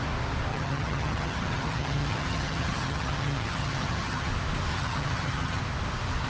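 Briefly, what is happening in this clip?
Steady background noise: a broad hiss over a low hum, with no distinct events.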